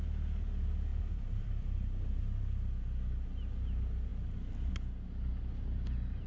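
Open safari vehicle's engine running steadily in low gear as it drives slowly off-road through tall grass, a continuous low rumble. A couple of sharp clicks come about five and six seconds in.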